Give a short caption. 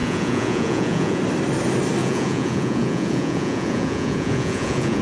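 Freight train of Smmnps/Smmps stanchion flat wagons rolling past at speed: steady clatter and rolling of steel wheels on the rails, swelling and easing a little as the wagons go by.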